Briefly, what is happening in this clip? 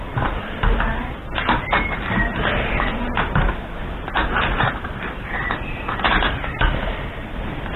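Irregular clicking and scraping of a small metal hand tool against a Zenith VN carburettor body as it is worked on by hand.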